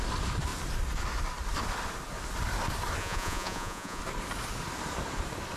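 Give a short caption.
Wind buffeting the microphone.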